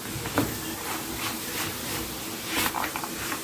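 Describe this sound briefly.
Silicone spatula stirring sticky honey-coated nuts in a frying pan.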